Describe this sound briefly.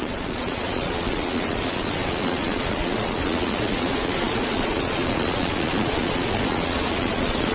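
Shallow mountain stream rushing over rocks: a loud, steady rush of water.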